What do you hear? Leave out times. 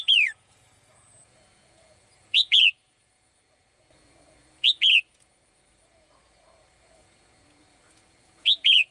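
Caged female red-whiskered bulbul singing.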